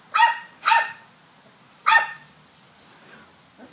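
A dog barking three times: short, high-pitched barks, the first two half a second apart and the third about a second later.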